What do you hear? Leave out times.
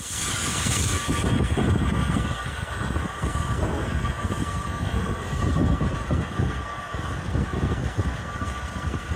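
Small narrow-gauge diesel locomotive running with a steady low rumble.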